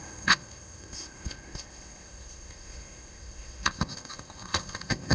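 Light clicks and taps of a dry vacuum pump's carbon rotor and vanes being fitted by hand into its metal housing. There is one click about half a second in and a quick run of clicks in the last second and a half, over a low steady hum.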